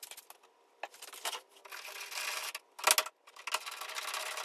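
Scattered sharp clicks and knocks with stretches of rustling, the loudest knock about three seconds in: handling noise around a pickup truck's cab.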